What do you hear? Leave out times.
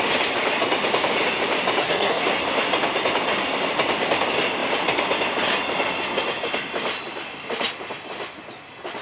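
Container freight train hauled by a DF200 diesel-electric locomotive passing. The locomotive's engine hum comes first.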